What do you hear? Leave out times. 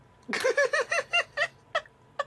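A man laughing in short bursts: a few single laughs.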